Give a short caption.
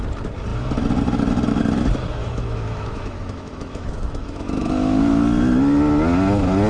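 KTM EXC 300's single-cylinder two-stroke engine being ridden, its pitch climbing and falling in repeated sweeps as the rider works the throttle.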